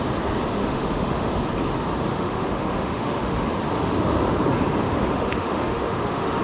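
Steady rush of wind on the microphone mixed with breaking ocean surf, with a few faint ticks.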